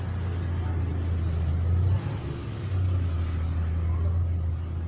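A low steady rumble, dipping briefly a little past the middle.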